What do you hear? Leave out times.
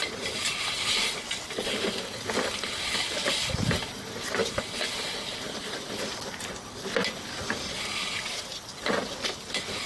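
Sewer inspection camera's push cable being worked and fed into the line.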